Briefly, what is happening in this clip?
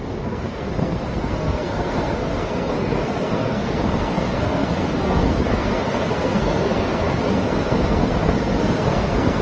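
Heavy surf from a typhoon-driven swell breaking and washing over rocks.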